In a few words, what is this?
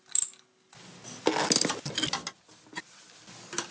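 hand tools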